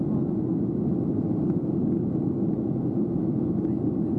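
Steady cabin noise of a Boeing 737-700 in flight, heard at a window seat beside the wing: an even, low rumble of its CFM56-7B jet engines and the airflow over the fuselage.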